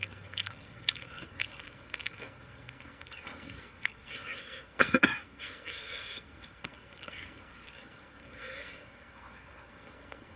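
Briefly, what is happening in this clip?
Close-miked eating sounds: a man chewing biryani with his mouth open, a steady stream of wet smacks and clicks, with a few longer, louder bursts.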